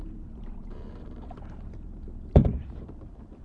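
Small knocks and handling noises in a fishing kayak, with one loud thump on the hull a little under two and a half seconds in.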